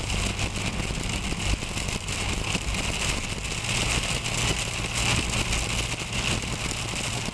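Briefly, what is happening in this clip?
Hail and heavy rain drumming on the car's roof and windshield, heard from inside the cabin as a dense, unbroken pelting, with a steady low hum underneath.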